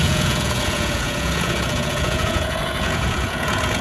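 Case TV620B compact track loader's diesel engine running under load, driving a Loftness Battle Ax forestry mulcher drum that is grinding into a tree stump. The noise is a loud, steady, dense mix of engine and grinding.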